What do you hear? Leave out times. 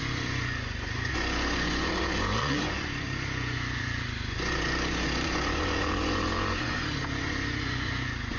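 Kawasaki KLX300R dirt bike engine on a trail ride, revving up and dropping back over and over as the rider works the throttle. A loose clattering and scraping runs under the engine.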